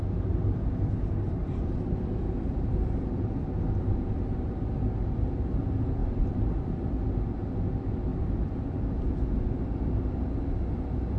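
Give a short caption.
Steady engine and road rumble of a car driving along, heard from inside the cabin.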